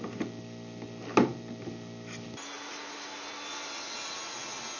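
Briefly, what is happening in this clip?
Toggle clamps click shut on a small sled over the steady hum of an Evolution Rage 5-S table saw.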